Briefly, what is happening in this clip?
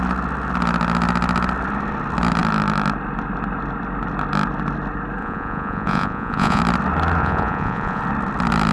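Motorcycle and scooter engines running at low speed in a slow-moving group, heard close from a bike-mounted camera. The revs rise and fall, and short rushes of noise come and go.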